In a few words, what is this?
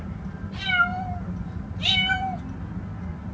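cat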